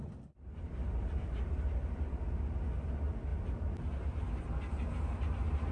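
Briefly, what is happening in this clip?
Steady low rumble of a coach's engine and tyres on the road, heard from inside the cabin.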